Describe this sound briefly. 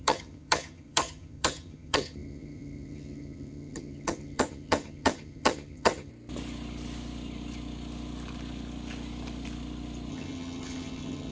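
Hammer blows on a wooden stud frame.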